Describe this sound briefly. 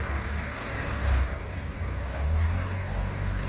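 Small CAT hydraulic excavator's diesel engine running steadily while its bucket digs and swings through wet mud.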